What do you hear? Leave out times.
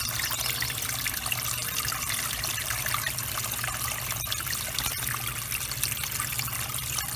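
Small backyard waterfall trickling steadily over stones into a shallow pond.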